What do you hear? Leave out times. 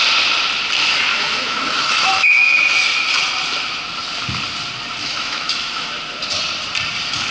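Ice hockey play on an indoor rink: a steady hiss of skate blades scraping the ice.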